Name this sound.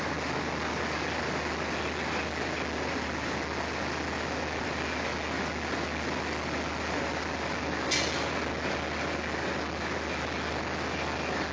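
locomotive engine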